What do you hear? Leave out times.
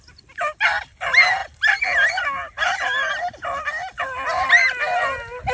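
Pack of beagles baying as they run a rabbit's track, several dogs giving tongue at once in repeated rising and falling cries.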